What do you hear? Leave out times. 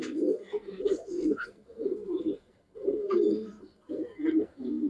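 Caged racing pigeons cooing over and over in low, rolling calls.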